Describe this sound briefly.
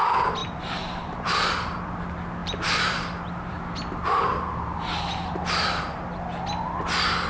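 A man's hard breathing through a set of jump squats.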